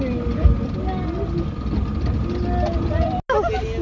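Indistinct voices talking over a steady low rumble, with a brief dropout about three and a half seconds in.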